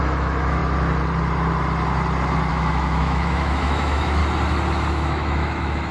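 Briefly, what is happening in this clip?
X73500 diesel railcar: its steady engine and running noise heard on board as it rolls into the halt.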